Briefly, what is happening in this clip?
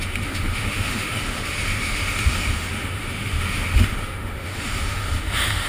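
Skis scraping and carving over packed snow in a steady swishing hiss, with wind rumbling on the microphone. A few sharp thumps from bumps in the run.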